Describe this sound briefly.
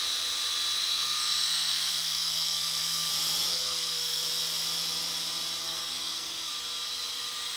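The small electric motors of a SYMA S200 toy RC helicopter running in flight, a steady high whine with rotor buzz.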